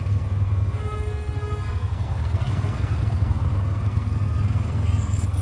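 Steady low engine hum of a CNG auto-rickshaw crawling in jammed street traffic, with a vehicle horn sounding for about a second near the start.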